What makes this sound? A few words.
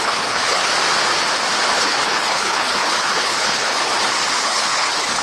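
rain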